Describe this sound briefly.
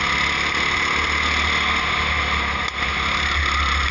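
Go-kart engine running at speed, heard from a camera mounted on the kart, its pitch dipping and climbing again through the corners over a heavy low rumble. A few sharp knocks come through now and then.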